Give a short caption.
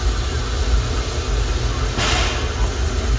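A 1907 Baldwin narrow-gauge steam locomotive working slowly, over a steady low rumble.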